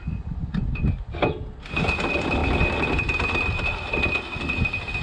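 Cordless impact wrench driving in the bolt of a lawn tractor's double stack pulley: a few short trigger bursts, then a steady hammering run of about four seconds with a high whine.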